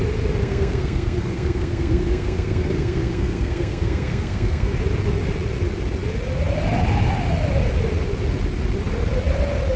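Dense low rumble under a single wailing tone that wavers slowly, gliding higher about six and a half seconds in, falling away and rising again near the end: a dark noise-and-drone outro closing a death metal demo tape.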